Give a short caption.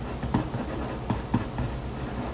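A pen writing on paper: faint, irregular scratching strokes.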